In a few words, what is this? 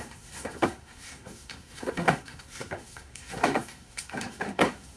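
plastic sleeve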